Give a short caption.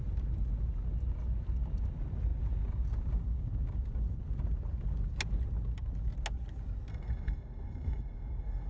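Car driving on a gravel road, heard from inside the cabin: a steady low rumble of engine and tyres, with scattered small clicks and rattles.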